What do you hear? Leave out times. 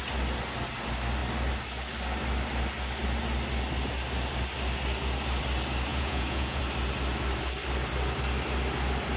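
Bobcat skid-steer loader's engine running close by with a strong low rumble that throbs in pulses, as the loader pushes a caboose wheel truck into place.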